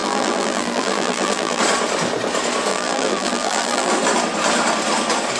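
Dense, rapid mechanical clattering and buzzing, like a small motor amplified through a pickup, from a noise setup built around a toy electric train. The texture stays steady and loud throughout.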